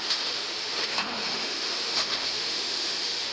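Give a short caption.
A long steel rod clanking and knocking irregularly against a crucible of molten aluminium, with many sharp metal strikes over a steady furnace hiss.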